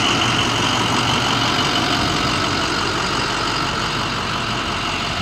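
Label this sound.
diesel engine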